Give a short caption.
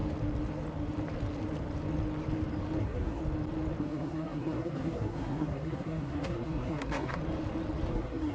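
A bicycle being ridden: a steady hum over a low wind rumble on the microphone.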